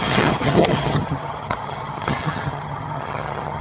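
Titleist T150 steel iron striking a golf ball off fairway turf: one sharp click about a second in, with a rush of noise leading into it. The strike is not quite out of the middle of the face.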